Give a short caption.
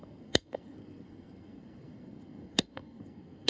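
Antler pressure flaker pushing flakes off the edge of a stone point.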